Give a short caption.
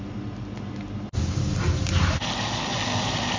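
Water heating to a simmer in a steel pot on a gas stove.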